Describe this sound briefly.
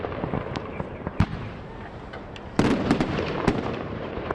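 Gaoo Wave Sensation 30 mm brocade fan cake firing its 49 shots.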